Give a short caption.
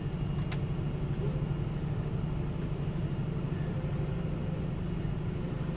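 Fendt tractor engine running steadily, heard from inside the cab.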